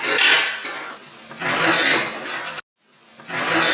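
Scissors cutting through knit fabric: three long cutting strokes, each swelling and fading, with the second one breaking off abruptly.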